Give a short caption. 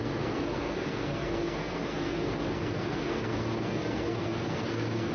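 Steady hum and hiss inside an R160B subway car, from its air-conditioning and ventilation, holding an even pitch throughout with no rise or fall.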